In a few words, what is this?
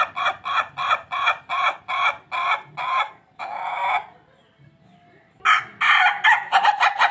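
rooster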